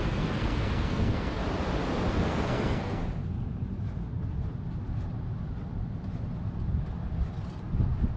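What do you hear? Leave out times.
Whitewater rushing over a river weir, a loud, steady spray of water noise.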